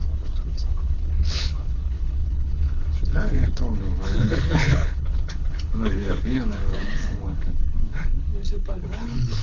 Walking inside a pedestrian tunnel then taking the elevator to the upper part of the town. The sound of steps and people talking in the reverbing tunnel- then the enclosed atmosphere inside the elevator and finally an automatic voice and the opening of the elevator door.
international city scapes - topographic field recordings and social ambiences